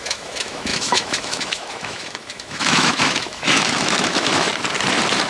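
A few light clicks and snaps, then, from about two and a half seconds in, dense rustling and crunching as a person crawls into a canvas tarp shelter and sits down, clothing and tarp brushing over forest litter.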